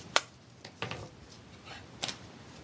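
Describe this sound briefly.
Small scissors snipping the paper stamen tops off a mulberry paper flower: a few short sharp snips.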